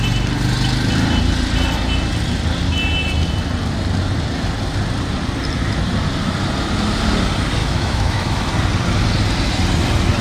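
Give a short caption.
Road traffic on a city street: cars and a motorized three-wheeler running past steadily.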